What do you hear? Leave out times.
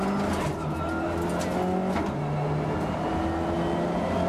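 Subaru Impreza rally car's flat-four engine at full throttle, heard from inside the cabin, its revs climbing and dropping back with each gear change. Scattered sharp clicks and knocks sound through it.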